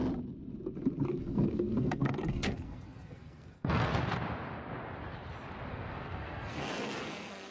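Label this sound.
building demolition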